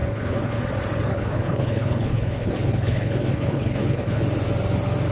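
A motor engine running steadily with a constant, even hum.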